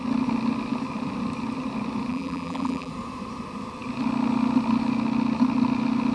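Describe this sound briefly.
Scuba diver breathing through a regulator underwater.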